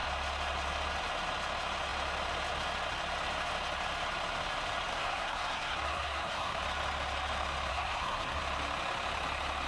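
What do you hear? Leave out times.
1993 International 8100 dump truck's diesel engine idling steadily.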